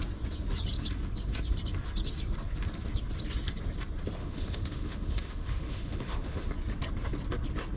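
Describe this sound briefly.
Newborn puppies suckling at their mother: quick, irregular wet clicks and smacks.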